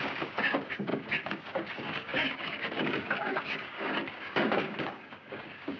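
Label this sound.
scuffle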